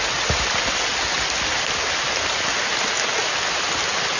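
Steady rain falling on a shallow stream, with the stream water running; an even hiss broken by a couple of faint knocks.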